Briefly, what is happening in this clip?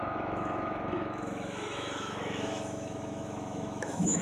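Zero-turn riding lawn mower engine running under way.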